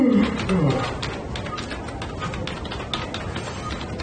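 A man's loud, drawn-out yawn, his voice gliding down in pitch over about a second. Light scattered clicks and rustles follow.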